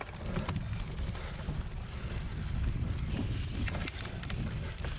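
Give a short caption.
Wind rushing over the microphone of a camera riding on a cyclocross bike, with scattered knocks and rattles as the bike is ridden over rough ground.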